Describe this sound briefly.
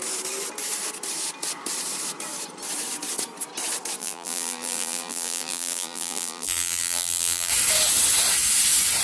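Paint spray gun spraying a bicycle frame.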